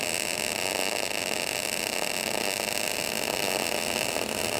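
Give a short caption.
MIG (GMAW) welding arc burning steadily with a continuous hiss while laying a downhill cap pass on a vertical 3G groove weld.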